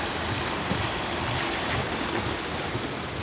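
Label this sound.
sea waves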